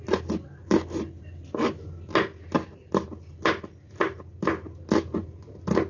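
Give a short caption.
Kitchen knife slicing red chillies on a cutting board.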